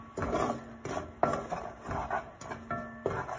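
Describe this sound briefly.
A wooden utensil stirring food in a pot, scraping and knocking against the pot's sides and bottom at an irregular pace.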